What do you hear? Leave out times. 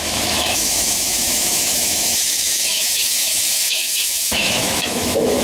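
Shredded cabbage mixture frying in oil in a large steel kadai, sizzling, while a flat steel spatula stirs it with repeated scraping and knocking against the pan.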